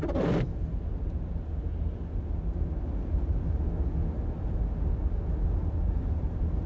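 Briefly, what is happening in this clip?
Steady low rumble of a car's tyres and engine heard from inside the cabin while driving on a snow-covered road.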